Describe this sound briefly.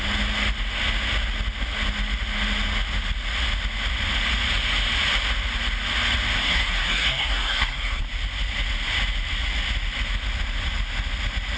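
Toyota RAV4's turbocharged 3S-GTE four-cylinder engine pulling at speed, its pitch holding, dropping and rising again as the driver works the throttle and gears, over the constant hiss of tyres ploughing through slush and water on ice.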